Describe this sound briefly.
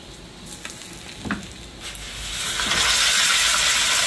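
Snakehead fish (dalag) sizzling loudly in a frying pan of hot coconut milk.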